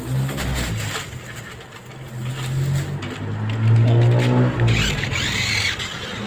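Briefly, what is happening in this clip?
Toy remote-control off-road rock crawler's small electric motors and plastic gearing whirring as it is driven.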